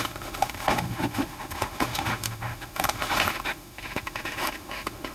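A small cardboard product box being handled and turned over: light rustles and a few sharp clicks and taps, with a knife blade scraping at the box's edge.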